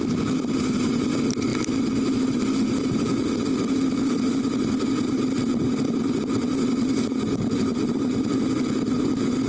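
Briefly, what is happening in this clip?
Steady, unbroken riding noise picked up by a camera on a moving Trek 7.3 FX hybrid bicycle, a dense low rumble with a few faint ticks.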